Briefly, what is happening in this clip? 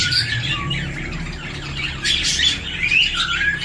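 Pet birds chirping in quick bursts of short, high calls.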